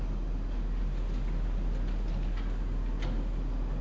muenster, main station, track - muenster, bahnhof, gleis 12
soundmap nrw: social ambiences/ listen to the people - in & outdoor nearfield recordings
hier - bahnhof ambiencen
24 April 2008, 21:25